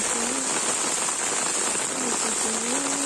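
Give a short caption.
Heavy monsoon rain pouring steadily onto leaves and flooded ground, a dense even hiss. A faint, wavering, voice-like sound comes and goes beneath it.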